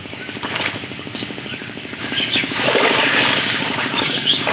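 Water splashing and sloshing as a cast net is pulled up out of a shallow pond, growing louder a little over halfway through. A steady low engine hum runs underneath.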